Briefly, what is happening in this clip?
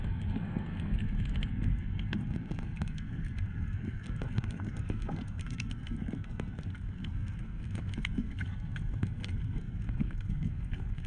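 Underwater sound over a coral reef: a steady low rumble of water around the camera, with scattered crackling clicks throughout.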